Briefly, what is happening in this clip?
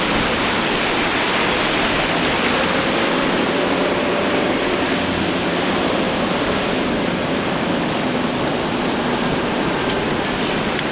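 Outboard-powered boats running at speed through breaking surf: a steady wash of waves and spray with the hum of the outboard engines underneath.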